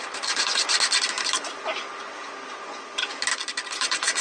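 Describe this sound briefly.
Contact adhesive being spread with a small hand spreader over plywood strips and a board: short, irregular scraping and rubbing strokes with brief pauses.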